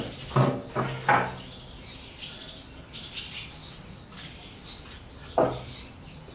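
Three sharp wooden knocks as boards are handled at the table saw, two close together about half a second in and one near the end. Faint high bird chirps run underneath.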